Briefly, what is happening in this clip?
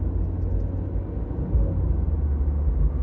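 Mazda MX-5's four-cylinder engine and tyres cruising along a country road, heard from inside the cabin: a steady low rumble.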